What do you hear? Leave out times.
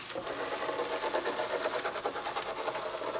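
A Mesmergraph sand drawing machine starting up.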